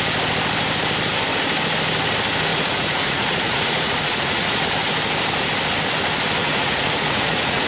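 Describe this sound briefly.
Sawmill band saw running and cutting lengthwise through an Albizia procera (wangkal) log: a steady, loud, dense hiss over the even low hum of the saw's drive.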